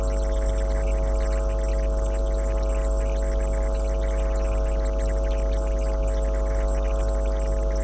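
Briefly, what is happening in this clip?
Steady electrical hum. It is a constant drone of several unchanging tones with no other sound.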